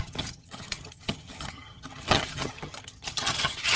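Cardboard box flaps and packaging being handled and rustled, with scattered light knocks. A louder burst of paper crinkling comes near the end as a receipt is pulled out.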